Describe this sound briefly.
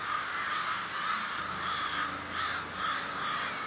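A large flock of birds calling all at once in a dense, continuous din of overlapping calls.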